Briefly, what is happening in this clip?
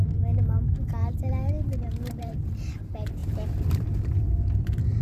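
Steady low rumble of a moving car heard from inside the cabin.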